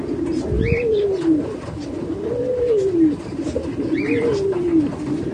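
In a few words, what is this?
pigeon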